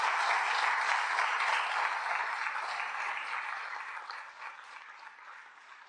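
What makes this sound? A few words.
applause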